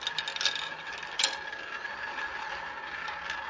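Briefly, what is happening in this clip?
Marbles rolling and clattering through a plastic marble run's funnels and chutes.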